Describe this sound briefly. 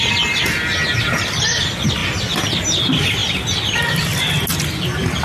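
Birds calling a few times in short pitched phrases, with occasional sharp clinks and taps of steel plates and bowls.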